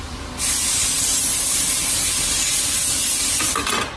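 A loud, steady spray hiss starts about half a second in and runs for about three seconds, followed by a few light metal clinks near the end.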